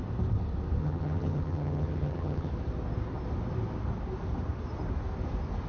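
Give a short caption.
Steady low rumble of road and engine noise from a car driving on the freeway, heard from inside the car.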